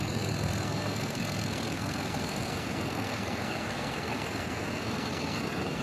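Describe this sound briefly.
GEK-class diesel-electric locomotive 4031 passing close by with its engine running at a steady drone.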